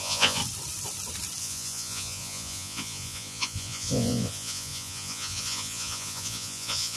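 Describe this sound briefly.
Steaks sizzling on a charcoal kettle grill grate: a steady faint hiss with scattered sharp crackles and pops.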